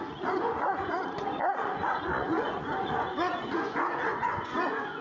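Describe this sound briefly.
Two Kangal shepherd dogs barking aggressively at each other while straining on their leashes: a rapid, continuous stream of deep, overlapping barks.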